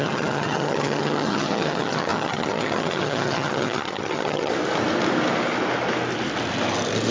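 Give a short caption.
O-scale model trams running on the layout: their small electric motors hum steadily, with many fine clicks from the wheels on the track.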